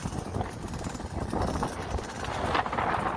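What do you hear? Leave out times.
Children's small dirt-bike engines running, swelling louder and fading again, with wind buffeting the microphone.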